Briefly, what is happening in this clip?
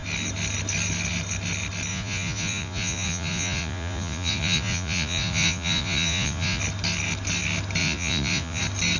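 Tool and cutter grinder's diamond wheel grinding a high-speed steel tool bit, over the steady hum of the grinder's motor.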